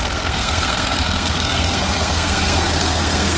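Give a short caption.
A group of GrainCorp 48 class diesel locomotives, each with a six-cylinder Alco engine, hauling a grain train.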